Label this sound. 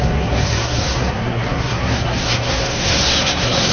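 floor wiping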